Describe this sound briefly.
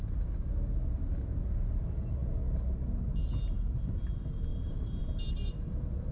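A car driving through city traffic: a steady low rumble of engine and road noise.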